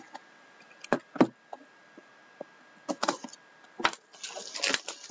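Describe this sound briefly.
A cardboard trading-card box being handled and opened, with scattered clicks, taps and scrapes.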